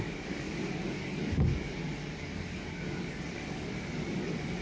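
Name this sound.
car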